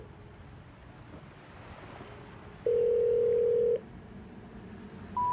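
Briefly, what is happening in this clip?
Telephone call tones.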